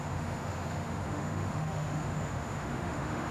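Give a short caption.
Steady outdoor night background noise: a low hum under an even hiss.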